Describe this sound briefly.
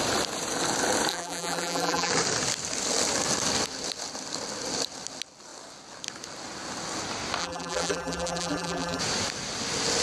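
Steady rain and wind noise over a wet street, with scattered sharp clicks.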